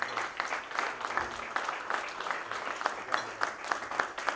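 An audience applauding: many people clapping in a dense, steady stream.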